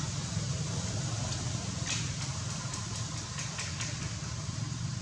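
A steady low hum, like a running engine, throughout. A brief rising squeak comes right at the start, and a few faint clicks about two to four seconds in.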